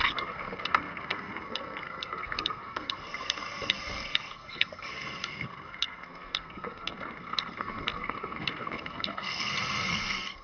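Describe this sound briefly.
Underwater sound of scuba breathing.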